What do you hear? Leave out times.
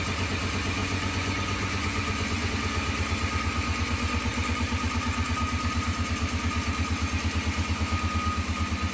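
Belliss & Morcom VH series oil-free high-pressure (40 bar) reciprocating air compressor, inverter-driven, running steadily under commissioning.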